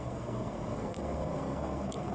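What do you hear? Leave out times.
Steady low rumbling noise from a body-worn camera carried by someone walking.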